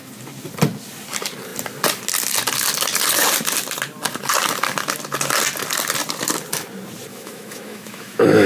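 Foil wrapper of a trading-card pack crinkling and tearing as it is ripped open and the cards are slid out. One short, louder noise comes near the end.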